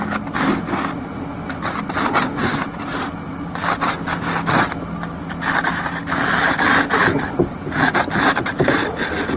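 A stick of white chalk scraping across textured canvas in quick irregular strokes as an outline is sketched, with a longer, louder stroke about two-thirds of the way through.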